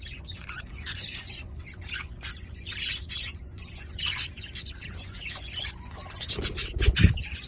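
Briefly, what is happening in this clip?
Budgerigars chirping and chattering in quick, dense runs of high twittering calls.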